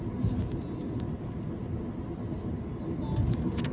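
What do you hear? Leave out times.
Steady engine and road noise of a Toyota Corolla, heard from inside the cabin while it drives along a street.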